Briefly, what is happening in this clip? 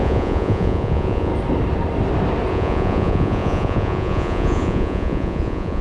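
Mumbai suburban local train running, a steady rumble and rattle of the electric coach heard from its open doorway.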